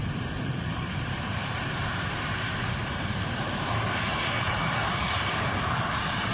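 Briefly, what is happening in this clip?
Boeing 747-400's four turbofan engines at takeoff thrust during the takeoff roll: a steady jet noise that grows louder as the aircraft rolls closer.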